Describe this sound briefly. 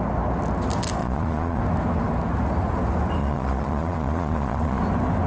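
Steady low background rumble.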